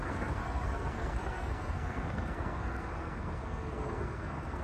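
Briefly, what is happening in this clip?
Steady rushing wind noise on the microphone and tyre rumble from a Dualtron Victor electric scooter riding along an asphalt path at speed, with road traffic alongside.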